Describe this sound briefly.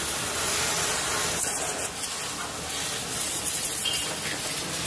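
Continuous spraying hiss, its level wavering throughout.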